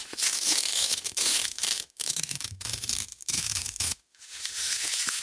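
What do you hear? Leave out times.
Green 100-euro paper banknotes being crumpled and crinkled in both hands close to the microphone: a dense crackling rustle with a few brief pauses.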